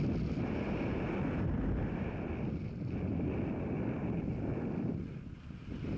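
Heavy wind buffeting on the microphone over the low rumble of a moving vehicle, easing briefly about five and a half seconds in.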